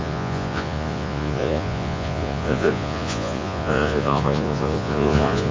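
Indistinct voices talking over a steady low hum of city street traffic; the talk grows busier in the second half.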